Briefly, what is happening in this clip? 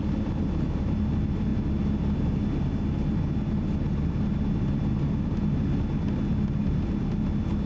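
Cabin noise of a Boeing 777-200 taxiing on the ground with its jet engines at idle: a steady low hum and rumble with a faint, thin high whine over it.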